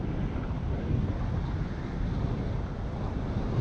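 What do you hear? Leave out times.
Airflow buffeting the microphone of a camera on a paraglider in flight: a loud, steady rushing wind noise, heaviest in the low end.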